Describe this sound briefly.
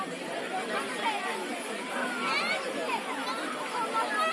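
Many people talking over one another in a steady, indistinct chatter.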